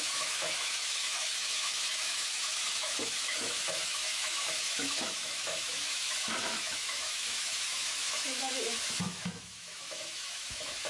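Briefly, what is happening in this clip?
Apple snails stir-frying with lemongrass and chili in a hot wok, sizzling steadily while a wooden spatula scrapes and knocks against the pan.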